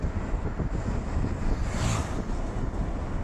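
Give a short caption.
Steady rumble of road and wind noise from riding along a road.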